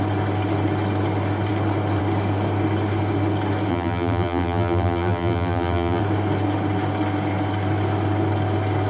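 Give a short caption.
Metal lathe running steadily at its lowest speed, with a 7 mm cobalt drill boring into hard steel: a steady low hum with an even cutting noise over it.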